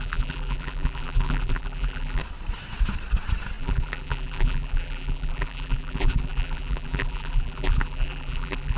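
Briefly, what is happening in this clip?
Mountain bike being ridden over rough trail: a constant clatter of irregular knocks and thumps from the bike.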